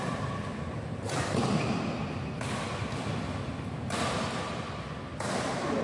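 Badminton rackets striking the shuttlecock in a fast doubles rally: about five sharp hits, one every second and a half or so, each ringing on in a large hall.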